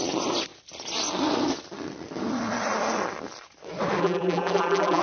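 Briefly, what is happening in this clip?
Plastic stretch film being pulled off its hand roll and stretched around a frame of tree branches, in several long noisy pulls with short breaks between them.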